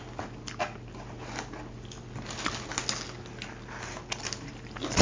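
Paper fast-food wrappers crinkling and rustling as they are handled, with scattered small crackles and clicks and a louder rustle near the end.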